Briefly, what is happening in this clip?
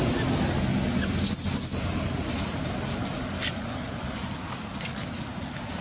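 Birds chirping.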